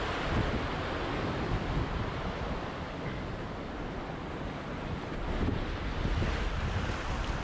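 Ocean surf washing and breaking over a rocky shoreline, rising and falling with the swells, with wind buffeting the microphone as a low rumble.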